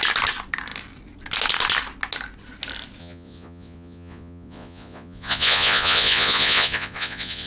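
Aerosol fixative spray can being shaken, its mixing ball rattling in quick bursts: one at the start, another about one and a half seconds in, and a longer one of about two seconds near the end.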